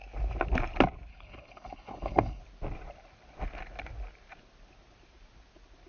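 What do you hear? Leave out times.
Muffled underwater sound picked up through a camera's waterproof housing while freediving: water rushing past and irregular knocks and bumps from the diver's movements and gear, over a faint steady hum.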